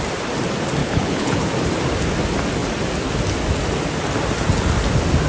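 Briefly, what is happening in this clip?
Heavy rain pouring steadily onto wet pavement, a dense even hiss.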